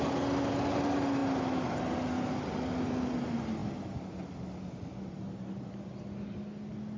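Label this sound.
garbage truck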